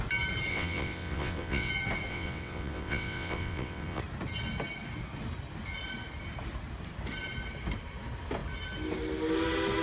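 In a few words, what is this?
steam locomotive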